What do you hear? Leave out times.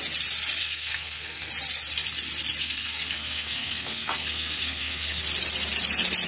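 Food frying in hot oil in a metal wok.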